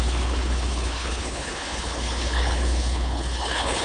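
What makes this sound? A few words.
cutting torch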